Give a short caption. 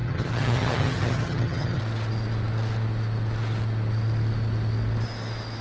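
Electric motor and pusher propeller of a scratch-built depron RC motor glider, heard from a camera on board. It runs at a steady pitch under rushing wind noise.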